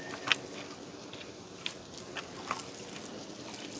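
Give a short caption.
A boat motor running steadily at low speed.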